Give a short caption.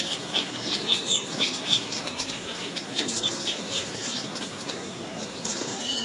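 Weaver birds chattering.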